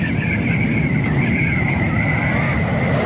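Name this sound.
wind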